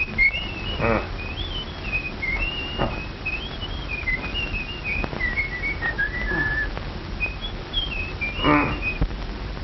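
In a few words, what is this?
whistling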